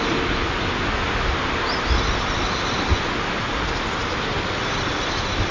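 Outdoor ambience: a steady rustle of wind in leafy trees, with faint high bird chirps, a short rising one about one and a half seconds in.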